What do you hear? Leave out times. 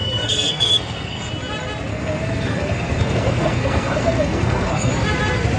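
Crowd of people talking in a busy street over a steady traffic rumble.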